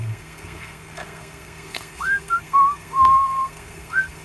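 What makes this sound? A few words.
whistling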